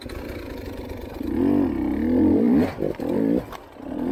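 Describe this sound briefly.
Enduro motorcycle engine revving hard in repeated throttle bursts, its pitch wavering up and down, with short dips between bursts.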